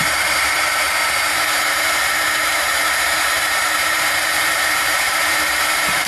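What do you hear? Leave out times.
Handheld heat gun blowing steadily, a rush of air with a faint hum, shrinking heat-shrink tubing over freshly soldered joints on a charger lead.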